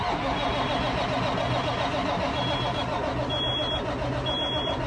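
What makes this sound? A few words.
starter motor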